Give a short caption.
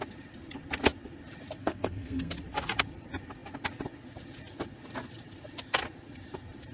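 Sewing tools and their hooks clicking and rattling against a pegboard as rotary cutters are hung up, in irregular sharp clicks and light clatters.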